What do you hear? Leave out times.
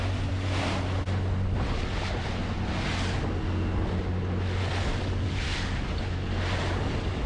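Small boat's outboard motor running steadily under way.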